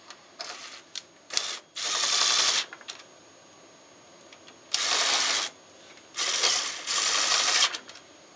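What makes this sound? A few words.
drill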